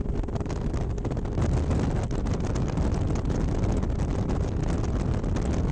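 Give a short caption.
Heavy wind buffeting the microphone on a bass boat running at speed across open lake water, with the steady drone of its outboard motor underneath.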